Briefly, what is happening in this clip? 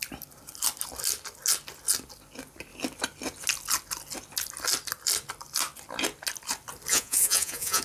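A person chewing a mouthful of crunchy food.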